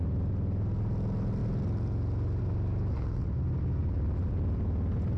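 Exhaust of a Harley-Davidson Road Glide Special's Milwaukee-Eight V-twin through Magnaflow Hitman slip-on mufflers, loud and deep, as the bike rides on the road. There is a brief dip in level about halfway through.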